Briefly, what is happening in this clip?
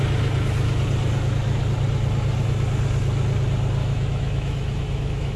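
John Deere 5045 D tractor's three-cylinder diesel engine running steadily while driving a Vardhman threshing machine, its fan and drum whirring as they blow straw out.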